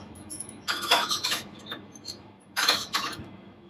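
Light clicks and short scratchy ticks in two clusters, about a second in and about three seconds in.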